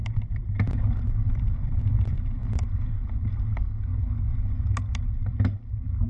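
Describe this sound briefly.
Mountain bike riding over a rough trail: a loud, steady wind rumble on the microphone with scattered sharp clicks and rattles from the bike.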